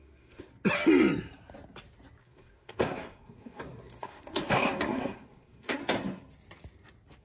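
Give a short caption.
A man coughing and clearing his throat in several short bursts.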